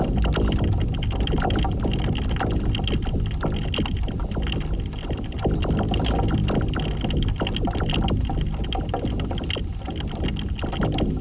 Rain on Wire Fence, Hanley Swan, Worcestershire, UK - Rain on Wire Fence
I imagine every Field Recordist tries their hand at attaching contact mics to a tight wire fence. Here is my version during a heavy summer rainstorm. The location is Wood Street an ancient drovers road.